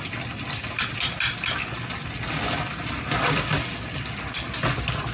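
Chicken livers frying in a non-stick pan with a steady low sizzle. Chopsticks click sharply against the pan as the pieces are turned: a quick run of taps about half a second in and a few more about four and a half seconds in.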